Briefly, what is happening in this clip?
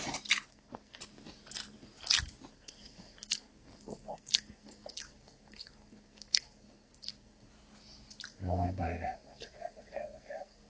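Close-miked chewing and mouth clicks of a person eating spaghetti in meat sauce, with small fork clicks against a plastic container.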